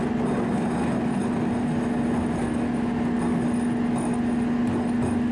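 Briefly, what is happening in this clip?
Rear-loader garbage truck's engine running with a steady hum at a raised idle while it powers the cart tipper and packer hydraulics.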